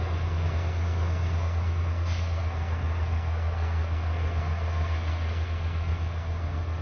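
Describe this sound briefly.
Crawler bulldozer's diesel engine working under load while pushing soil, a loud steady low drone.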